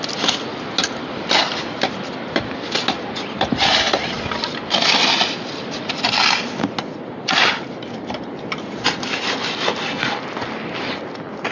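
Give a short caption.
Irregular sharp knocks and clicks mixed with short scraping and rubbing sounds, from hands working with objects.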